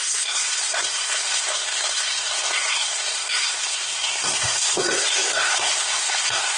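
Sliced onions hitting hot cooking oil and sizzling at once, with a metal spoon stirring them and knocking and scraping against the metal pot; the spoon knocks come more often in the second half.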